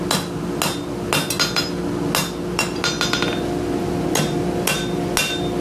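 Hand hammer striking red-hot bar steel on an anvil, about two ringing blows a second with a few lighter quick taps and a short pause a little past halfway. The smith is forming the step in a forge-welding scarf.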